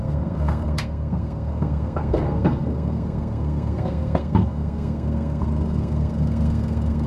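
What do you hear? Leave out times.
A steady mechanical hum runs throughout, with a few sharp clicks and knocks from a car wheel and its lug nuts being fitted onto the hub.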